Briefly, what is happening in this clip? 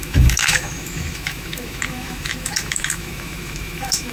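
Irregular clicks and knocks from handling a plastic bottle with a flip-top cap while pouring vinegar from it into a plastic tub over a rusty axe head.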